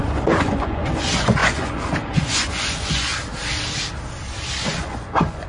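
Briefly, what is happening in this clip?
A desk mat being unrolled and smoothed flat across a desk by hand: spells of rubbing and sliding, broken by scattered knocks and taps.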